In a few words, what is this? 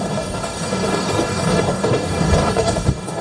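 train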